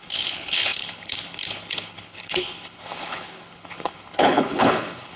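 Ratchet wrench clicking in a quick, uneven run as a spark plug is loosened with a long socket extension, followed by two louder knocks near the end.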